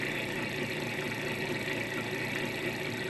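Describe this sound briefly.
Small thermoacoustic engine running steadily, its glass piston and flywheel turning fast with a continuous, even mechanical whirr while it drives a little generator.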